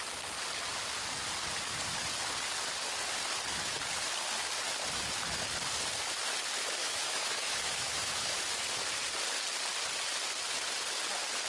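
Sculpture fountain's many water jets spraying and splashing into its pool: a steady hiss of falling water, slightly louder through the middle.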